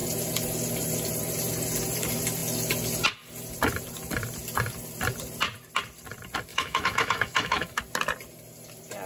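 A steady hiss for about four seconds that cuts off suddenly. Then a kitchen knife chops sausage on a bamboo cutting board: a few scattered strikes, then a quick run of chops, before it goes quiet near the end.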